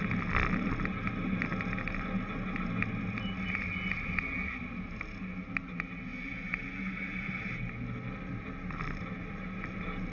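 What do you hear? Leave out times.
Motor vehicle engine running with road and wind noise as it drives along a street, fading steadily as the vehicle slows almost to a stop.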